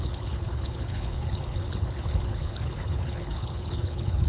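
Wind buffeting the microphone: an uneven low rumble and rush that rises and falls, with a faint steady hum underneath.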